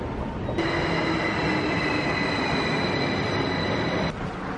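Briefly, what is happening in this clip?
Double-deck passenger train running along a station platform with a noisy rumble.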